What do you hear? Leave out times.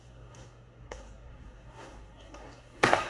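A subscription box being opened and handled by hand: a couple of light knocks.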